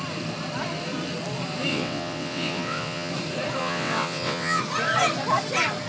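Children shouting and squealing as they jump in an inflatable bounce house, over a steady hum from its air blower. The voices get louder and busier near the end.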